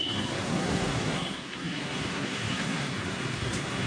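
Street noise in the rain on a waterlogged road: a steady rumble of motor traffic under a hiss of rain, with a few short high tones now and then.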